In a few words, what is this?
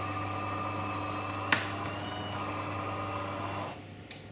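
coffee machine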